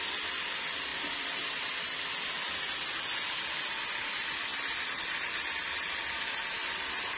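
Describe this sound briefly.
Homemade band sawmill running, its band-saw blade cutting lengthwise through a jackfruit log: a steady, unbroken sawing noise with the machine's motor running.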